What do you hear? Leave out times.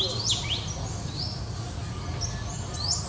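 Small birds chirping: quick, high chirps that sweep downward, coming in clusters with short gaps, over a low steady background rumble.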